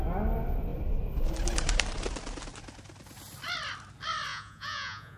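A crow cawing four times in quick succession in the second half, each caw harsh and falling in pitch. Before the caws there is a short stretch of a person's voice and a burst of clicking.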